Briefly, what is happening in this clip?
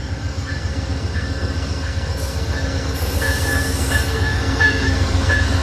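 Amtrak GE P42DC diesel locomotive hauling a passenger train, approaching and passing close by.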